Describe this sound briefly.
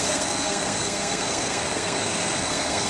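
Stone-cutting quarry chain saw machine, driven by an electric motor on a rack rail, running steadily while cutting stone: a continuous mechanical noise with a thin, high, steady whine.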